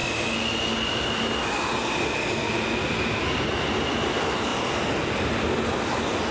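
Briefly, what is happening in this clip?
An R160-series New York City subway train accelerates out of an underground station.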